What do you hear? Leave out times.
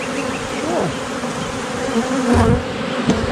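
Honeybees buzzing steadily around an open hive as its frames are lifted out.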